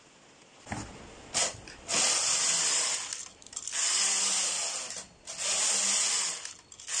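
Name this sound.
knitting machine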